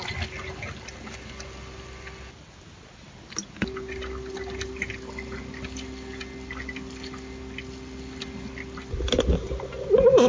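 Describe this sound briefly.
Liquid coolant poured from a bottle into a water-cooling loop's reservoir, splashing and gurgling in two stretches, with light clicks of handling.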